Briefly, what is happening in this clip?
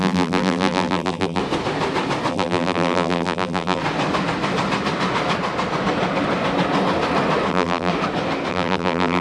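Steam-hauled passenger train passing close by: the locomotive working and the coaches' wheels clattering over the rails, a loud, fast and steady rhythmic clatter.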